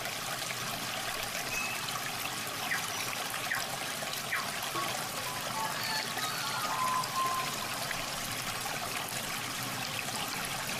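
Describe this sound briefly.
Shallow muddy water running and splashing steadily around hands and a fishing net.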